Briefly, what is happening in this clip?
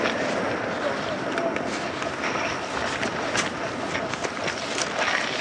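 Indistinct voices and rustling and handling noise as sea canoes are carried through long grass, over a steady hiss, with scattered small knocks.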